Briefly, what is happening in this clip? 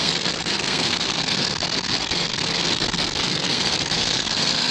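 Steady wind and road noise of a car cruising at highway speed, heard from inside the car, with a low, even engine drone underneath.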